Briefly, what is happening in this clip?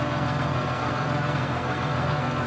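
Truck-mounted mobile crane's diesel engine idling steadily.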